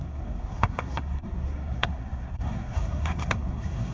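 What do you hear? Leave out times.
Knuckles cracking.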